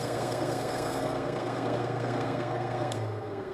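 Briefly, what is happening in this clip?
Banjo rim lathe running with a steady hum while its tool bit takes light cuts on the spinning wooden rim.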